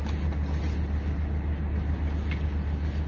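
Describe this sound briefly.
A steady low hum, with faint rustling and a few light clicks as shirts on hangers are handled.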